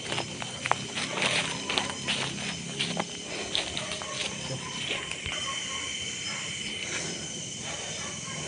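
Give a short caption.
Footsteps crunching and rustling through grass and undergrowth, with many irregular steps and brushes against vegetation. A steady, high-pitched insect trill runs underneath without a break.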